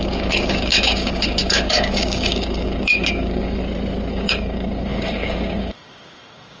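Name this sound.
gate latch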